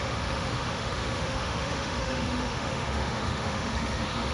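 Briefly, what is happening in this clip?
Steady rumbling noise of shop equipment running, with a faint constant hum.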